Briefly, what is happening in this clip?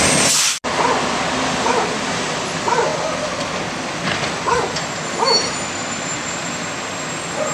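Automizer automated side-loader garbage truck working the curb: engine and arm running, with several sharp bangs as carts are handled and dumped.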